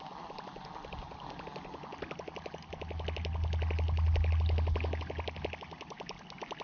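Baitcasting reel being cranked to retrieve line, giving a fast, even ticking of about ten ticks a second. A low hum swells and fades in the middle.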